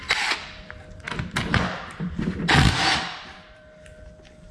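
Hand tools being handled on a workbench: a few sharp metallic clicks and knocks, then a louder clattering scrape about three seconds in, after which it goes quiet.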